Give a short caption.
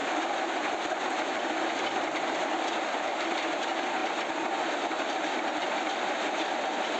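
Rotary water-well drilling rig running while drilling, its engine and rotary drive making a loud, steady, unbroken mechanical noise.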